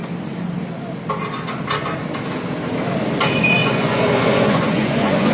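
A few light metallic clinks and knocks as the sheet-metal housing of a mini rice mill is handled and fitted onto its steel stand, the clearest ringing briefly a little past halfway, over a steady background hiss.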